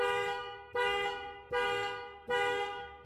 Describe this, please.
Sound effects > Vehicles
VEHAlrm-CU Car Alarm, Horn Honks, Looped Nicholas Judy TDC
A car alarm horn honking. Looped.